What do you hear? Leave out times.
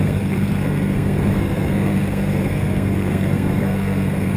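Radio-controlled model airplane's motor and propeller running steadily in flight, heard up close from a camera mounted on the plane, a steady hum over a rush of air.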